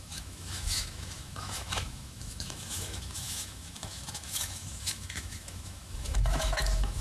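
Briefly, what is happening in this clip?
Trading cards handled and slid against one another, with faint scattered clicks and swishes.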